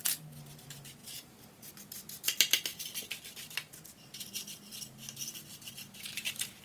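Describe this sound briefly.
Paintbrush scrubbing and dabbing paint onto a cardboard egg carton, with light scratchy strokes and small taps and clicks.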